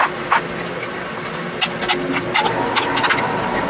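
Spice shaker being shaken over a glass baking dish of raw chicken: about nine short, sharp shakes, unevenly spaced.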